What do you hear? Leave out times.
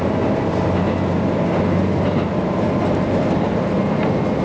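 Inside a KiHa 200 diesel railcar under way: the diesel engine runs steadily under the rumble of the wheels on the rails.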